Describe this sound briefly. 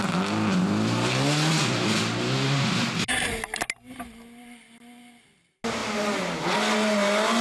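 Rally cars passing one after another at full throttle, their engine notes climbing and dropping sharply with each gear change and lift-off, with tyre and gravel noise.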